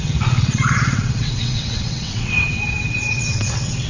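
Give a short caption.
Wild birds chirping and calling.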